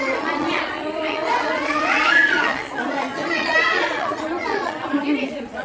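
Several young children's voices chattering and calling out over one another, without a break.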